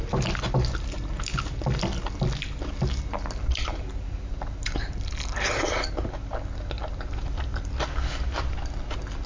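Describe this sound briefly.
Close-up eating sounds: a person chewing mouthfuls of rice and chicken kofta curry eaten by hand, with many short wet mouth clicks, and fingers mixing rice on a steel plate.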